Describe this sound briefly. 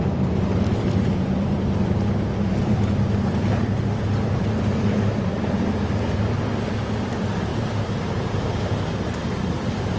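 A fire boat's engines run steadily while its water cannon sprays, mixed with a constant rush of water and wind noise on the microphone.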